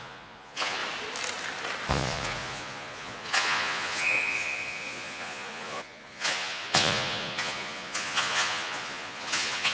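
Ice hockey play: skates scraping across the ice and several sharp knocks of sticks and puck, the loudest a heavy thump about two seconds in. A short high tone sounds near the middle.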